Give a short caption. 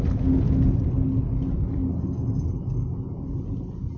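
Engine and road noise of a moving car heard inside its cabin.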